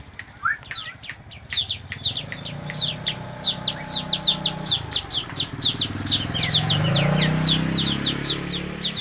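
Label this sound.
prinia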